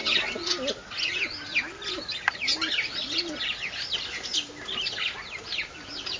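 Domestic pigeons cooing: a run of low, arching coos about twice a second. Many short, high-pitched chirps run over them.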